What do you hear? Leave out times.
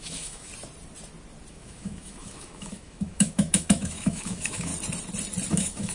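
Wire whisk beating pancake batter in a glass bowl.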